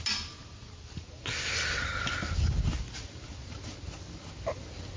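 Oxygen sensor wiring connector being unplugged under the car: one sharp click near the start, then about a second and a half of rustling and scraping with a couple of soft knocks, and a few faint ticks near the end.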